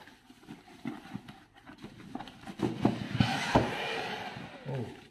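Packaging being handled: scattered knocks and scrapes of cardboard against the wooden table, then a loud rustling crinkle of plastic wrapping, lasting about a second and a half, as the wrapped vacuum body is lifted out of its box.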